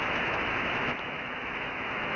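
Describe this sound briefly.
Loud, even static hiss from a software-defined radio receiving the 11-meter CB band in AM mode at 27.285 MHz, with no station talking on the channel.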